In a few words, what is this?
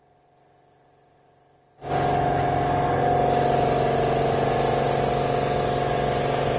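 paint spray gun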